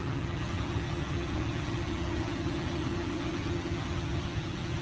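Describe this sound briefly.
Steady low rumble of city traffic, with an even engine hum under a constant hiss.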